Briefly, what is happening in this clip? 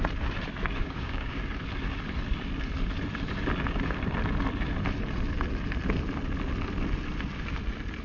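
Bicycle rolling along the trail: a steady rumble of tyres and riding wind on the microphone.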